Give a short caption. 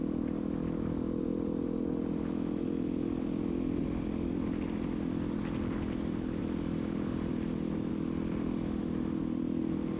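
Yamaha WR250R's single-cylinder four-stroke engine running on the move.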